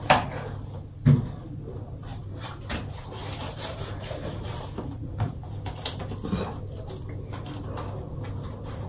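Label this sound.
handling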